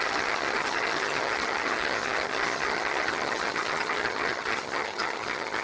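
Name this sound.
applause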